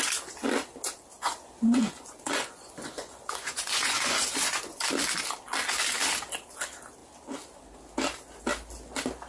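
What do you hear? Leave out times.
Close-up eating sounds: chewing and crunching, with the crackle and tearing of grilled shrimp shells pulled apart by hand, in irregular clusters of short sharp clicks.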